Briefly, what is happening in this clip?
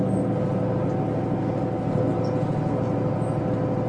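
Inside a city transit bus under way.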